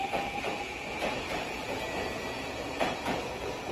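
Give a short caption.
JR Kyushu 821 series electric train pulling away, its traction motor whine rising steadily in pitch as it gathers speed, over a clack of wheels crossing rail joints.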